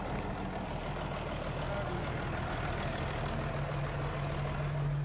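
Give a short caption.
Farm tractor's diesel engine idling steadily.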